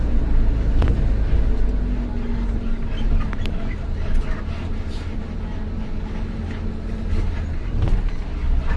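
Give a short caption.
An old bus's engine running with a heavy low rumble.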